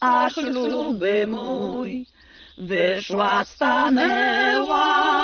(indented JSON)
{
  "title": "Loryniec - Piosenka O jak mi teskno",
  "date": "2014-07-20 12:26:00",
  "description": "Piosenka nagrana w ramach projektu : \"Dźwiękohistorie. Badania nad pamięcią dźwiękową Kaszubów\".",
  "latitude": "54.05",
  "longitude": "17.89",
  "altitude": "138",
  "timezone": "Europe/Warsaw"
}